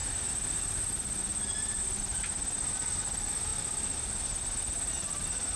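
Freight cars rolling past with a low, steady rumble, under a constant high-pitched insect trill.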